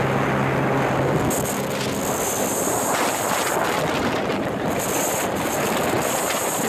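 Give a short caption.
Wind rushing over the microphone and water hissing past a Sea-Doo Spark jet ski running flat out.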